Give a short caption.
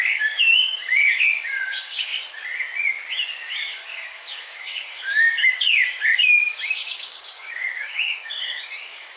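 Small songbirds chirping in clusters of quick, high notes, with short lulls between them.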